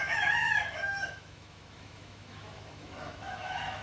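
A rooster crowing: one loud crow of about a second and a half at the start, then a second, fainter crow near the end.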